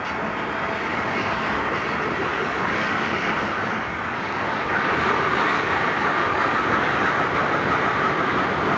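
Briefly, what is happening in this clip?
Union Pacific coal train of loaded hopper cars rolling past.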